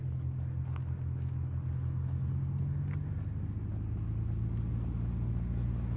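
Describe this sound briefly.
A steady low motor hum with a few faint clicks over it.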